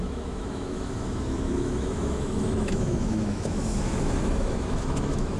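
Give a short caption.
Cab noise of a Mitsubishi Fuso heavy truck under way: the diesel engine hums steadily under road and tyre noise, its pitch stepping and gliding up and down as the truck changes speed, with a few short hisses.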